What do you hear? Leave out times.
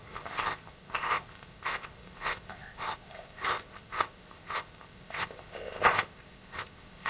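Knife chopping walnuts on a cutting board: irregular crunching taps, along with a spoon scraping pumpkin out of a metal can.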